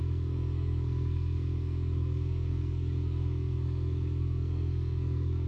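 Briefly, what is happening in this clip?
2010 Subaru WRX STI's 2.5-litre turbocharged flat-four, fitted with HKS equal-length headers and a Kakimoto Regu 06R exhaust, being started.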